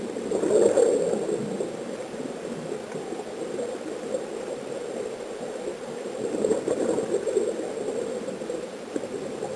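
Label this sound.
underwater bubbles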